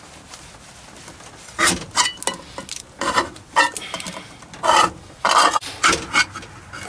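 Benchmade folding knife blade being worked through the tin lid of a can of salmon, used in place of a can opener. It makes a dozen or so short, irregular rasping scrapes of steel on tin, starting about two seconds in.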